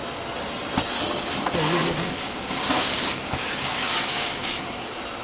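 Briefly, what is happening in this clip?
Shop vacuum running steadily with a thin high whine, sucking up metal shavings from a cylinder-boring machine's fixture.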